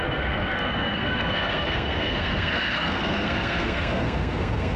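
Jet airliner's engines, a loud steady rush with a high whine that fades out about four seconds in.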